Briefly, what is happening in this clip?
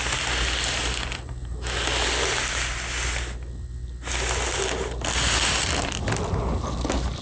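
Household iron sliding and pressing across a pressing sheet laid over the quilt layers, heard as several stretches of rustling with short pauses between them.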